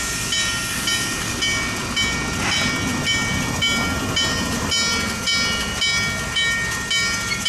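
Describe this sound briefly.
Norfolk & Western 611's steam whistle sounding four blasts, long, short, short, long: the grade-crossing signal.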